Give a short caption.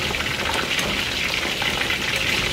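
Battered fish fillets deep-frying in hot oil in a wok: a steady sizzle with fine crackling.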